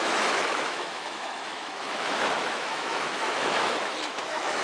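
Small lake waves washing in and breaking in the shallows, a steady hiss of water that swells and eases every second or two.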